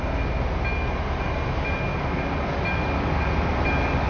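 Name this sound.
crossing bell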